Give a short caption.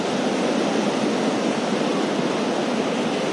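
Surf breaking on a sandy beach: a steady, unbroken wash of wave noise.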